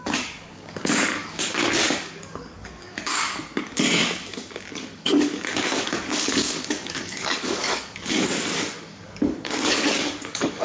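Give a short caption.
Cowboy boots stomping on and grinding plastic model toy trains.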